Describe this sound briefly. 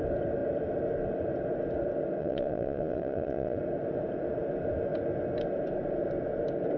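Underwater ambience of shallow sea water.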